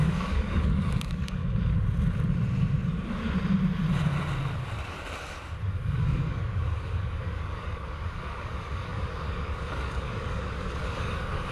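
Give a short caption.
Wind buffeting the microphone during a fast descent down a groomed ski piste, over the hiss and scrape of snow sliding underfoot.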